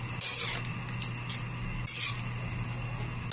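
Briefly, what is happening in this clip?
Metal spatula clinking and scraping against a metal wok as rice vermicelli (bihon) is stirred into broth to soften, in irregular strokes over a steady low hum.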